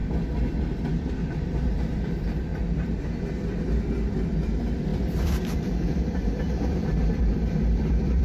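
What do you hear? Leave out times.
Freight train rolling through a grade crossing.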